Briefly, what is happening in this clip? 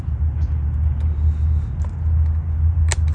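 Scattered sharp little clicks of female spade connectors being pushed onto the metal terminals of a plastic rocker switch and the switch being handled.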